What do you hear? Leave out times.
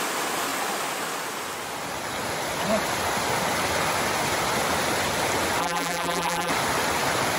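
Rushing water of a rainforest waterfall and a small cascade pouring over rock.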